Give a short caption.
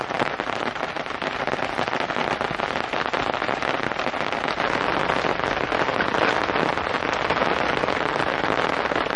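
Heavy rain falling on the roof of a Dodge Sprinter camper van, heard from inside: a dense, steady patter of countless drops on the metal.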